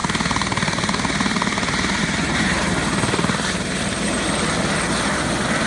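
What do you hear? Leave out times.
Eurocopter EC130 turbine helicopter running on the ground with its main rotor spinning up before lift-off.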